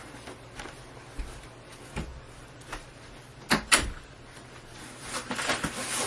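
Cardboard shipping boxes being carried and handled: scattered light knocks and thuds, with two sharp knocks close together about three and a half seconds in, then rustling and scraping near the end as the boxes are set down.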